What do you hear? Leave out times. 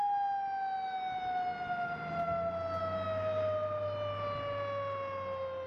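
Federal Signal Q2B mechanical siren on a departing fire engine winding down in one long, steadily falling pitch, with the truck's engine rumbling underneath.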